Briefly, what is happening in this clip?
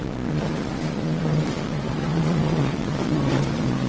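Motorboat under way in choppy water: a steady engine drone under the rush of water, with short splashes as the hull slams through waves and throws spray.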